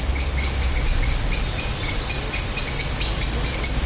Soundscapes > Nature
250515 21h17 Albi - Parc Pratgraussals lac - West
Subject : Recording a park in Albi called PratGraussal, which has a lake. Date YMD : 2025 05 15 (Thursday) 21h17 Location : Albi 81000 Occitanie France. Hardware : Tascam FR-AV2, Rode NT5 in a ORTF configuration with WS8 windshields. Weather : Processing : Trimmed and Normalized in Audacity. Probably some fade in/out.
2025, 81000, Albi, birds, Field-Recording, FR-AV2, Graussals, May, NT5, Orat, ORTF, Park, Prat-Graussals, Rode, Tascam, thursday